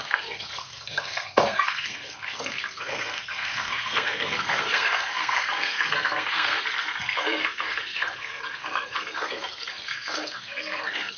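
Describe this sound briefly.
Hot oil sizzling steadily in a wok around pieces of frying mackerel tuna, with a few sharp clicks and scrapes from a metal spatula and wire-mesh strainer as the fish is lifted out.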